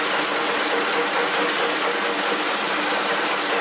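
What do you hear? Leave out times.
1K62 geared-head lathe running steadily with an even gearbox whine.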